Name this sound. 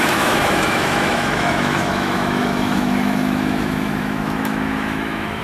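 vehicle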